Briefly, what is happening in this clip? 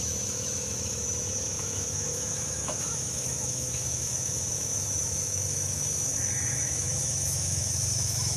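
Steady, high-pitched insect chorus with no break, over a low steady hum.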